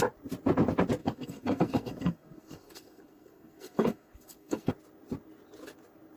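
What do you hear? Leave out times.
Hand screwdriver working the mounting screws of car speakers set in a wooden box: bouts of scraping and rasping as screws are turned, between sharp clicks of metal parts and tools being handled.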